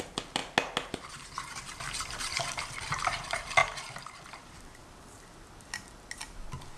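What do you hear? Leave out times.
Red silicone whisk beating egg yolk, sugar, cornstarch and milk in a stainless steel saucepan, swishing and scraping against the pan.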